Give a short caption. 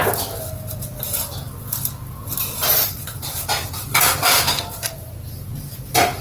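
Scattered metallic clicks and knocks of a long-shafted screwdriver working the screws on top of a small engine.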